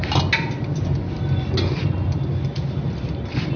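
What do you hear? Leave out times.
Hands rubbing oil into dry flour in a stainless steel bowl: scattered light clinks as bangles and fingers knock against the steel bowl, over a low steady hum.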